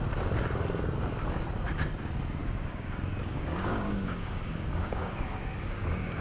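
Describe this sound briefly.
Yamaha dirt bike engine running hard under throttle on a dirt trail while the rider accelerates to overtake. The revs rise and fall.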